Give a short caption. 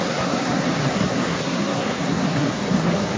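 Surf breaking and washing on a sandy beach, with wind buffeting the microphone. Under it runs the steady low hum of an engine.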